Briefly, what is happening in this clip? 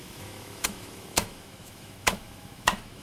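Cleaver chopping grilled chicken on a cutting board.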